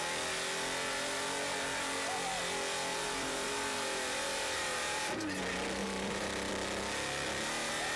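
Off-road 4x4 vehicle's engine running loud at high revs under load, with a brief dip in revs about five seconds in before climbing back up.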